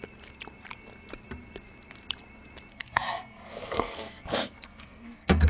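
Close-miked eating of seafood noodle soup: soft chewing and small chopstick clicks, then noodles slurped from a bowl held to the mouth about two and a half to three and a half seconds in. A brief loud thump near the end.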